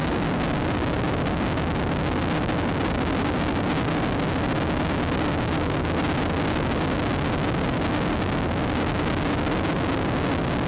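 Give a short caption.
Steady, loud cabin noise of a Boeing 737-800 in flight: its CFM56-7B turbofan engines and the rush of air over the fuselage, heard from a window seat over the wing.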